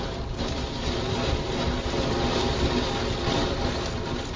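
Heavy rain hitting a window pane in a dense, steady patter, with scattered louder spatters and a steady low rumble underneath.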